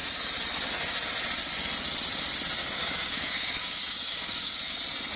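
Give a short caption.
Homemade engine-driven circular sawmill running and ripping logs into boards.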